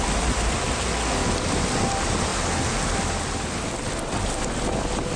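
Muddy floodwater rushing across a road in a steady, loud wash of water noise, with a low rumble underneath.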